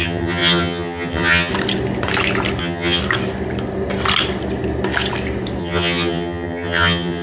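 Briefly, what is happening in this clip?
Hands squishing raw shrimp through a liquid marinade in a stainless steel bowl.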